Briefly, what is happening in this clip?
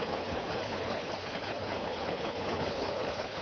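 Double-stack well cars of a long freight container train rolling past, a loud steady rumble and rattle of steel wheels on rail.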